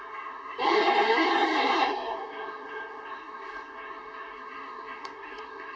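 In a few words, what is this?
train horn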